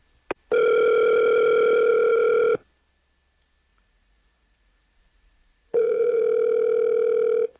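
Telephone ringback tone heard while an outgoing call is placed: two rings of about two seconds each, roughly three seconds apart, with a short click just before the first ring.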